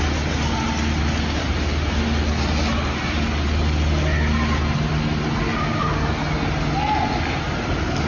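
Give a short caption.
Water spraying from a garden hose onto plants and soil, with a steady low mechanical hum underneath.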